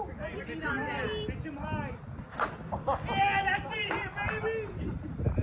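A slowpitch softball bat (TruDOMN8) hitting a pitched softball: one sharp crack about two and a half seconds in, the loudest sound, with a fainter click about two seconds later. Men's voices talk faintly around it.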